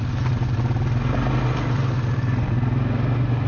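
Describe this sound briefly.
Quad bike engine running steadily under way, a constant hum with no big changes in revs.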